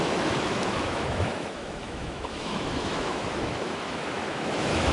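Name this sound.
ocean waves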